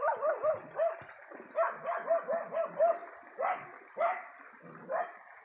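A dog yapping in quick runs of short barks, about five a second, then a few single barks before it falls quiet.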